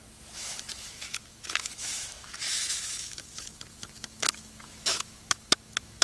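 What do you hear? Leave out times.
Plastic instant-soup packet crinkling in the hands.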